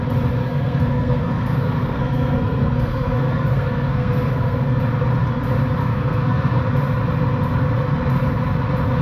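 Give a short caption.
Pellet grill's combustion fan running steadily as the fire pot lights at start-up, heard from inside the cooking chamber.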